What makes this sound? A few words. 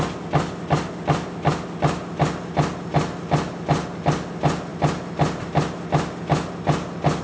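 punch press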